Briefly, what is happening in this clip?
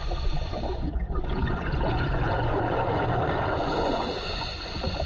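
Scuba diver's regulator breathing underwater.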